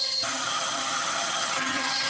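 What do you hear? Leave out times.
Spindle of a desktop CNC milling machine running at high speed while a small end mill profiles a clear plastic sheet.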